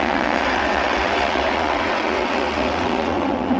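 Several auto race motorcycles with 600 cc two-cylinder engines running together at speed around the oval track, a steady, unbroken mix of engine notes.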